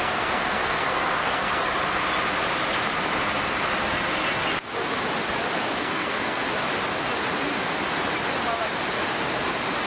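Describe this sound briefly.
Steady rushing of the flooded Evinos river, its brown floodwater churning past an eroding bank.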